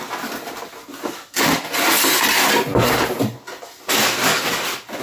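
Cardboard toy packaging being pulled out of its box by hand, scraping and rustling in two long stretches, about one and a half seconds in and again about four seconds in.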